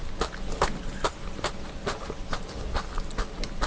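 Close-miked chewing of a mouthful of kimchi and jjajang rice: wet, smacking clicks of the mouth in a steady rhythm of about two to three a second.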